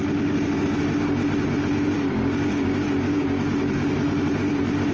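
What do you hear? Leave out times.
Small four-stroke engine of a portable inverter generator running steadily with its eco mode switched off, the hum wavering slightly in pitch now and then.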